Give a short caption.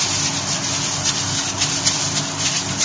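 Plastic-gloved hand squishing and turning raw chicken pieces in marinade in a plastic bowl: a run of soft, short crackles and squelches over a steady low hum.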